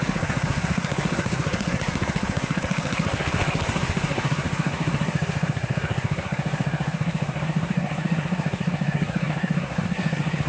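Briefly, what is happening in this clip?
Rabbit RM82 ride-on mower's 14 hp Kawasaki engine running steadily, its firing pulses even and unbroken. The seller vouches that the engine holds full compression.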